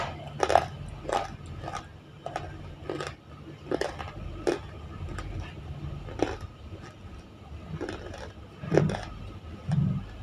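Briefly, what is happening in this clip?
Close-up crunching and chewing of half-roasted, unshaped nakumatt (baked edible clay) in the mouth.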